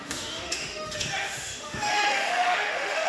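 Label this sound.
badminton racket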